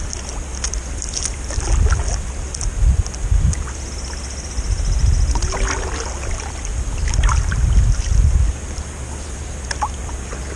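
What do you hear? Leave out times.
Kayak paddling on calm river water: irregular paddle strokes and small splashes.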